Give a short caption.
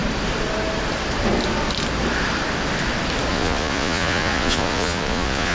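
A steady rushing background noise, with a few faint clicks and scrapes as a knife cuts a yellowtail fillet free along the backbone.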